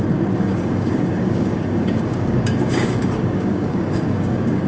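A serving spoon scraping and knocking against a metal pan and dish as cooked minced beef is spooned out, giving a few light clinks about two to four seconds in over a steady background noise.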